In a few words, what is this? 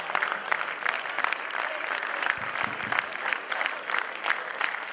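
applause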